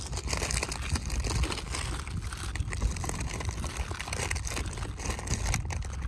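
A snack wrapper crinkling as it is handled and torn open, with many small irregular crackles.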